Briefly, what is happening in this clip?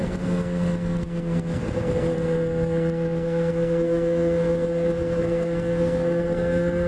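Honda Hornet 600's inline-four engine pulling at highway speed, its note climbing slowly as the bike gathers speed. Wind rushes over the chin-mounted camera throughout.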